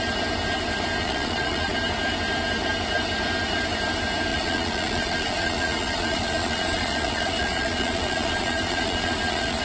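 WDG4 diesel-electric locomotive's 16-cylinder two-stroke engine running steadily, with a steady high whine over the engine note. The sound cuts off abruptly near the end.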